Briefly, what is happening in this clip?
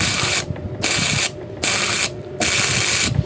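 Welding torch tack welding a 2 mm steel patch onto a Land Rover chassis rail.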